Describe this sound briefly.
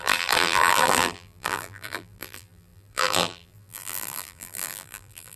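Clear plastic clamshell packaging being unsnapped and opened by hand.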